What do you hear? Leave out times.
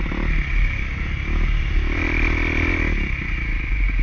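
An off-road vehicle's engine running under throttle while riding a trail, its revs rising and falling again and again.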